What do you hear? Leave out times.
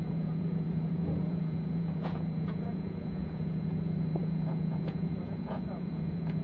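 Steady cabin noise of a jet airliner taxiing, its engines and air systems running with a strong, steady low hum under a rumble. A few faint clicks come through.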